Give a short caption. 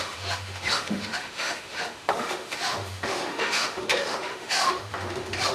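Metal spatula scraping and clinking against an aluminium wok as a thick chili spice paste with sweet soy sauce is stirred.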